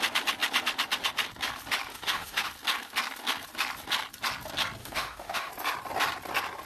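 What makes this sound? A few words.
drywasher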